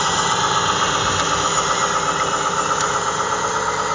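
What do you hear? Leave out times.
1/10-scale RC model trucks driving on dirt, a steady mechanical running sound with several pitched lines.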